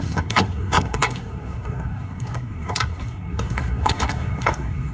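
Scattered sharp clicks and taps of a pry tool working the emblem's retaining clips on the back of a Freightliner Cascadia grille, over a faint low hum.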